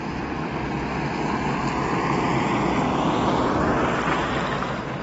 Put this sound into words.
Soundscapes > Urban
voice 10 14-11-2025 car
What: Car passing by sound Where: in Hervanta, Tampere on a cloudy day Recording device: samsung s24 ultra Purpose: School project